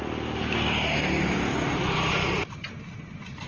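Highway traffic: a passing vehicle's engine and tyre noise swells and holds, then cuts off abruptly about two-thirds of the way through, leaving a quieter background.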